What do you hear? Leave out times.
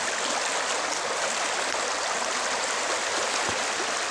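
River water rushing steadily over a shallow cobble riffle.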